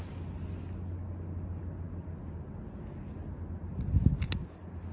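Steady low rumble of wind on the microphone. About four seconds in comes a brief louder scuffle with two sharp clicks, as of handling close to the microphone.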